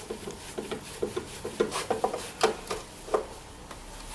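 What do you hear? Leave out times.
Screwdriver driving the cross-head screws that hold a plastic car tail-light unit, with scraping and a run of small clicks.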